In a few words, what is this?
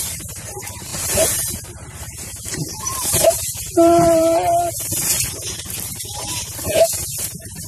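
deer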